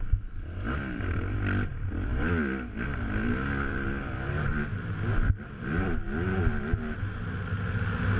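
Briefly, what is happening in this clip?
Motocross dirt bike engine, heard from the rider's helmet, revving up in repeated rising sweeps through the gears and dropping back each time the throttle is shut, with a few brief sudden cuts, over steady wind and ground noise.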